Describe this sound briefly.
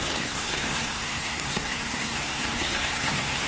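Crumb-coated mushrooms deep-frying in hot oil in a large iron kadai: a steady, dense crackling sizzle.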